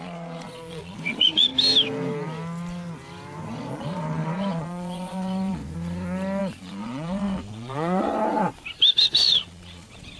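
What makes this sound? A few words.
cattle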